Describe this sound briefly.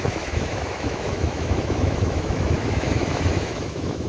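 Wind buffeting the microphone over the wash of small surf breaking on a sandy beach.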